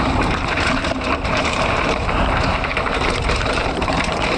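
Hardtail mountain bike, a Giant Talon 1, descending a rocky dirt trail: tyres crunching and rumbling over rock and loose stones, with a steady clatter of small knocks and rattles from the bike.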